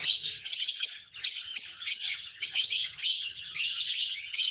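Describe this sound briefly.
Lovebirds chattering.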